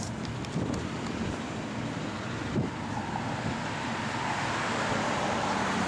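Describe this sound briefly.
A small-block V8 in a 1956 Chevrolet 3100 pickup running steadily at idle through its dual exhaust.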